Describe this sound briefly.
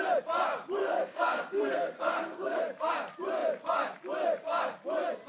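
Many boys' voices chanting a school rugby war cry in unison. A few long drawn-out calls give way to short chanted lines.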